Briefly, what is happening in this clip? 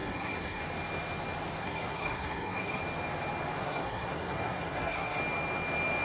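Steady engine drone from a river towboat's diesel engines as it passes.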